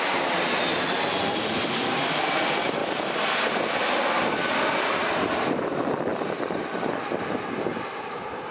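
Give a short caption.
Airbus A321-200 jet airliner on final approach, flying low directly overhead.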